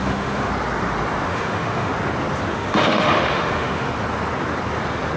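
A firework going off about two and a half seconds in: one sharp bang followed by a quick run of crackling pops lasting about half a second, over steady street noise.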